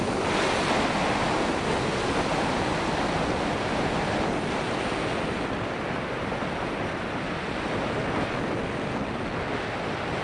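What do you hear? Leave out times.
Air rushing over an action camera mounted on the nose of an unpowered slope-soaring glider in flight: loud, steady wind noise with no motor, swelling and easing a little.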